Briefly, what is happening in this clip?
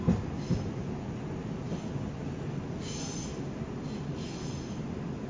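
New York City subway 5 train heard from inside the car: a steady rumble with repeated short, high-pitched squeals of the steel wheels on the rails.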